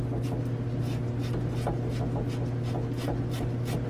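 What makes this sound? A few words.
pipe cleaning brush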